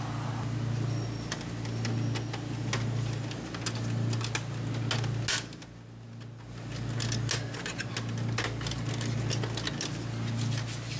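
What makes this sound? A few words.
printer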